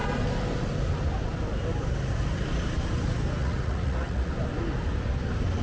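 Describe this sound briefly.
City traffic heard from a moving motor scooter: a steady rumble of engines and road noise, heaviest in the low end.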